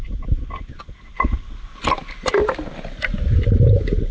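Shallow seawater among shoreline rocks: scattered sharp clicks and splashy taps, then from a little past three seconds a steady low muffled rumble of water heard underwater.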